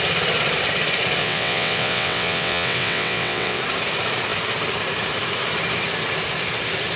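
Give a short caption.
Small engine of a replica antique ride car running steadily, slowly fading as the car drives away along its track.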